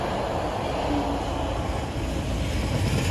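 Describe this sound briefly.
Freightliner Class 66 diesel locomotives passing close.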